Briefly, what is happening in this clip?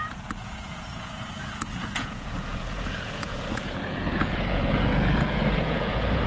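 Milk tanker truck and trailer driving past on a gravel road.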